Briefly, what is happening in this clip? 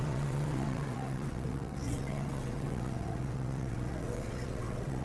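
Briggs & Stratton twin-cylinder engine of a Dixon zero-turn mower running steadily and evenly after a tune-up with a clean air filter and fresh oil, which the mechanic says sounds much better.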